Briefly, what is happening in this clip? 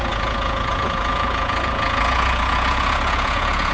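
1937 Allis-Chalmers Model M crawler's 4.9-litre four-cylinder petrol/TVO engine idling steadily.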